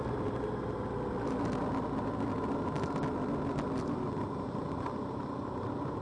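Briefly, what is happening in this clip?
Motorcycle engine running steadily under way, with road and air noise.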